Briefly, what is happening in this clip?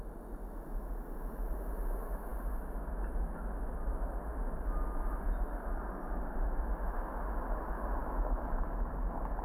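Car driving through city streets.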